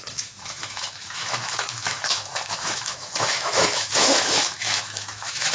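Plastic and paper packaging rustling and crinkling as it is handled and folded, a run of irregular crackles.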